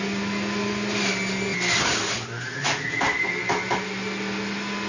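Electric juicer running with a steady motor whine. About two seconds in, a loud shredding burst as a whole head of romaine lettuce is forced into it: the motor slows under the load, then winds back up. A few sharp knocks follow.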